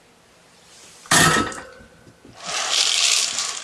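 A sharp knock or clink about a second in, briefly ringing, then about a second of rustling.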